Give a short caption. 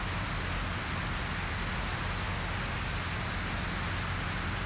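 Cessna 140A's engine and propeller droning steadily in flight, a constant low hum under loud, even wind and airframe hiss.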